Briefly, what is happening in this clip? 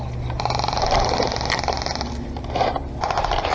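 Shrub branches rustling and scraping against a player pushing through bushes, with scattered small clicks and snaps.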